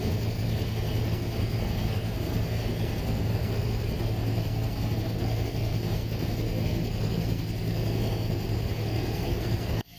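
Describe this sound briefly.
Helicopter engine and rotor noise heard inside the cabin, a loud steady drone.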